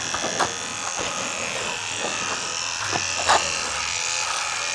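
Electric hair clippers running steadily while cutting hair, with a few short clicks; the loudest come about half a second in and three and a half seconds in.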